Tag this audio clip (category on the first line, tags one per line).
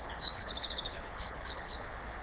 Soundscapes > Nature
field-recording
nature
alice-holt-forest
natural-soundscape
meadow
soundscape
phenological-recording
raspberry-pi